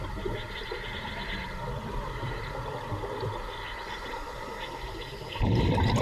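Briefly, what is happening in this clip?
Scuba regulator exhaust bubbles rushing past an underwater camera.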